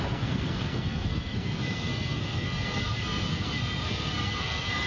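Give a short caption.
Railway level-crossing bells ringing steadily as several continuous high tones, over a loud low rumble.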